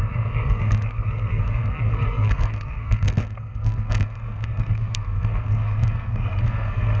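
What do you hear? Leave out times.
Wind rushing over the microphone of a camera on a road bike at racing speed, a heavy low rumble, with scattered clicks and rattles from the bike and road.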